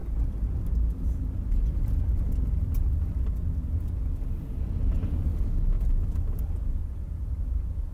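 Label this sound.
car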